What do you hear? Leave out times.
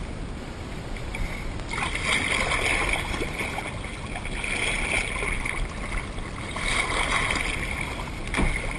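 Kayak paddle strokes.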